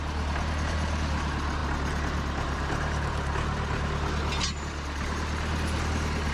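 Farm tractor engine running steadily as the tractor drives through brush.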